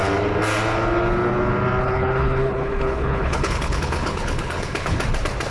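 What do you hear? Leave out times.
Volkswagen Golf 7 engine revving.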